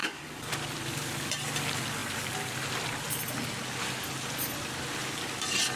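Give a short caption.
Meat and carrots sizzling in a large pot over a fire while a ladle stirs them, with small clinks of the ladle against the pot.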